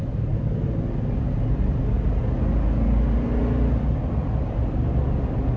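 2020 Toyota Sequoia TRD Pro's 5.7-litre V8 accelerating hard through its stock factory exhaust, heard from inside the cabin: a deep engine rumble whose pitch climbs through the middle of the run.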